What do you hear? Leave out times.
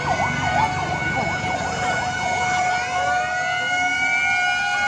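A siren sounding over street noise.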